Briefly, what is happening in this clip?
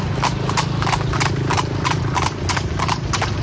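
Hooves of a pair of carriage horses clip-clopping on a paved road, a quick, steady run of strikes, over a steady low rumble.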